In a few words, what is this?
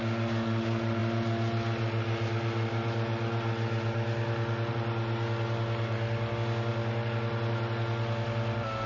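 leaf blower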